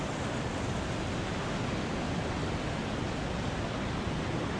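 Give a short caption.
Ocean surf breaking and washing in the shallows, a steady hiss with wind rumbling on the microphone.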